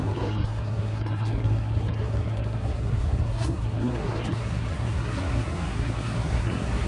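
Tour coach driving on a wet road, heard from inside the cabin: steady engine hum with tyre and road noise, and a single sharp click about three and a half seconds in.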